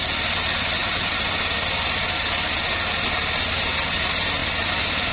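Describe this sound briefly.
Homemade band sawmill running steadily while a board is fed through its blade and ripped lengthwise, a continuous mechanical hum and saw noise.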